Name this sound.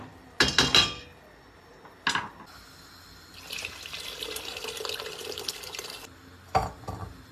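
water pouring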